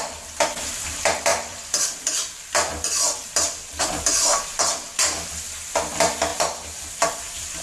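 Metal spatula scraping and clacking against an aluminium kadai, about two strokes a second, as sliced onions are stirred in hot oil, with a light sizzle of the onions beginning to sauté.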